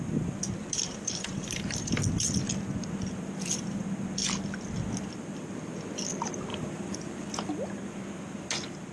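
Scattered sharp clicks and taps of a fishing rod and tackle being handled aboard a plastic sit-on-top kayak, with a cluster about one and a half seconds in and single clicks later, over a low steady hum.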